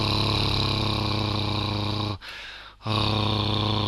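A man sounding a sustained German guttural R, the uvular R made in a relaxed throat, held as one long low steady sound. It breaks off about two and a half seconds in and is taken up again after a short pause.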